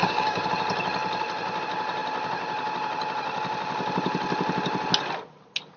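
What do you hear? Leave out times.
Janome DC4030p computerized sewing machine sewing a straight stitch at reduced speed into stretchy fabric.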